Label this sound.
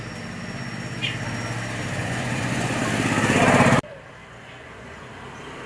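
vehicle engine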